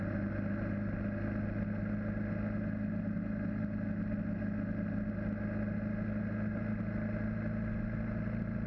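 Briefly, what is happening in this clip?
BMW G650GS single-cylinder motorcycle engine running steadily at cruising speed, with wind and road noise.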